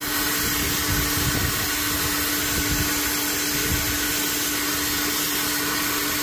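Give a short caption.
Oxy-acetylene torch flame hissing loudly and steadily with a low hum in it, heating a seized air-line fitting on a truck's engine air compressor to free it. It cuts off abruptly, and a few light metallic clicks of a wrench on the fitting follow.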